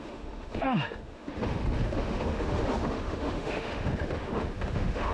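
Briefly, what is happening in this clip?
Wind buffeting the microphone over the rumble and rattle of a mountain bike rolling over rough, rocky trail.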